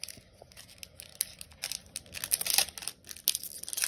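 Foil Pokémon booster pack being torn open by hand and crinkled: a string of short, sharp crackling rips, loudest about two and a half seconds in and again near the end.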